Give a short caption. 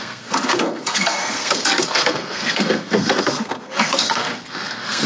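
Hard objects clattering and knocking as the contents of a dumpster are rummaged through.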